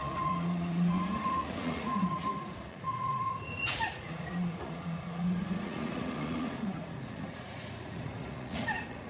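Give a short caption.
Freightliner recycling truck's diesel engine revving up and down as it pulls in.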